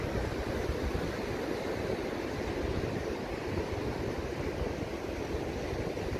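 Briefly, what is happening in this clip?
Steady rushing of ocean surf on a sandy beach, mixed with wind buffeting the microphone.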